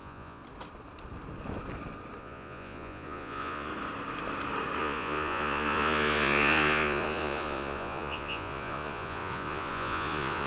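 A motorcycle rides past on the quay, loudest about six to seven seconds in. Near the end the engine noise of an airplane coming in low to land grows louder.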